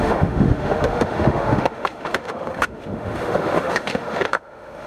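Skateboard wheels rolling on rough concrete, with a cluster of sharp wooden board clacks about two to three seconds in. The rolling noise drops out briefly near the end.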